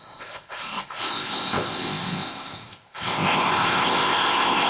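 Cordless drill boring out a hole in a lawn tractor's steel engine-mount plate, enlarging it to fit a new engine. It runs for about two seconds, stops briefly near the three-second mark, then runs again, louder.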